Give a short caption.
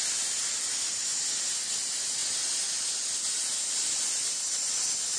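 CNC plasma cutter torch cutting steel plate: a loud, steady hiss of the plasma arc and its air jet.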